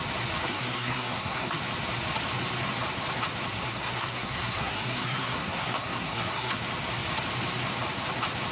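Ford Explorer engine idling steadily with sharp ticks coming from inside the engine. The ticking is traced to the chain tensioner, whose spring is stiff and starved of oil.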